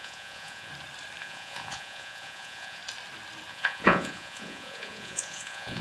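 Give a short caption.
Sliced red onions sizzling in oil in a stainless steel pot, a faint steady hiss. A wooden spoon stirs them.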